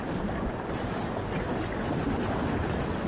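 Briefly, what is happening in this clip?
Choppy sea waves washing and breaking, the rush swelling louder several times, with wind buffeting the microphone.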